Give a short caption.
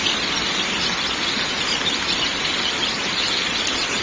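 A brood of young chickens peeping continuously, many short overlapping peeps, over a steady background hiss.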